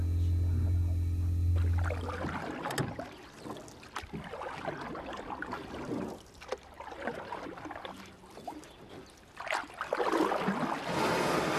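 A steady electrical hum that stops about two seconds in. It is followed by irregular clicks and knocks over a rushing noise that grows louder near the end.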